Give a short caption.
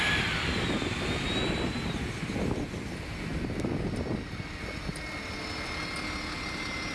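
Vicinity Classic transit bus pulling away and driving off, its engine running with a whine that rises and falls as it accelerates through the turn, over a low rumble.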